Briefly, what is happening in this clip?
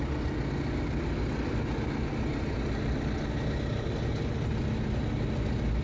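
Scania P diesel truck engine idling steadily, a low even hum.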